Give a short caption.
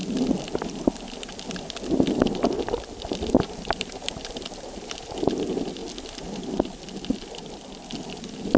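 Muffled underwater sound picked up by a camera held below the surface.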